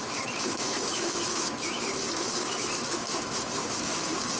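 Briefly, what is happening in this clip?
Garden hose pistol-grip spray nozzle hissing as its spray splatters onto a wet wooden deck and into the dogs' mouths, with a couple of short louder splashy bursts.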